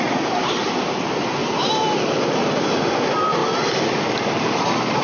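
Steady rushing outdoor background noise, with a few short, faint high chirps about halfway through.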